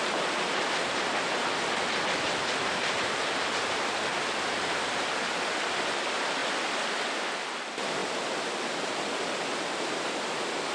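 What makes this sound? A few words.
river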